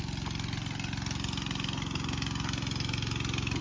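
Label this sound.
excavator engine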